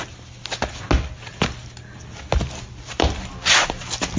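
Sneaker sole stamping on a bare floor to crush scattering baby wolf spiders: a series of sharp, irregular slaps. Near the end comes a louder, longer burst.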